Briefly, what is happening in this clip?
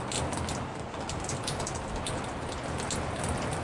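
Recorded raindrops falling on a porch, layered into a patter of many separate drop ticks over a steady rain hiss.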